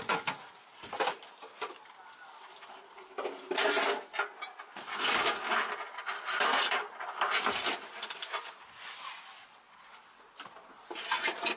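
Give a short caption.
Irregular knocks, clatter and scraping as a stainless steel sink is worked loose and lifted out of a camper van's kitchen worktop, coming in bursts with short pauses between.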